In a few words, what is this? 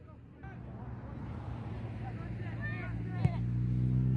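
engine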